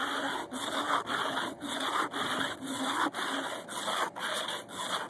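Tuna can held upside down and rubbed back and forth on a rough concrete parking stop, a gritty scraping at about two strokes a second, grinding through the can's rolled top seam to open it. The rubbing stops near the end.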